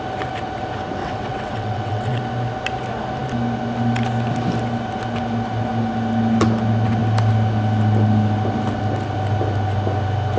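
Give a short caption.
Scattered light clicks and taps as a laptop hard drive is fitted into its plastic Toughbook CF-51 caddy with rubber bumper strips and pressed into place, over a steady background hum.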